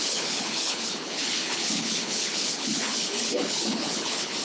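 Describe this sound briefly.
A blackboard duster rubbing across a chalkboard in quick repeated strokes, wiping chalk off the board.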